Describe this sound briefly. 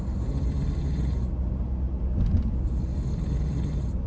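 Steady low rumble of a vehicle's engine and road noise heard from inside the cabin while driving.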